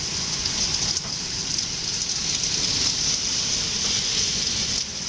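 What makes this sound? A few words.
rain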